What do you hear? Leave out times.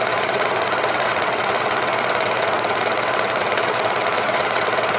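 Super 8 cine projector running: a steady, very fast mechanical clatter from the film-advance mechanism over a constant motor whir.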